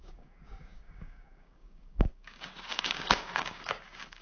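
A hydration pack being handled: a knock about two seconds in, then a couple of seconds of dense crinkling and rustling as the bladder compartment is pulled open and the plastic water bladder and pack fabric shift inside it.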